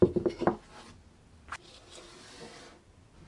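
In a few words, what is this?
sandpaper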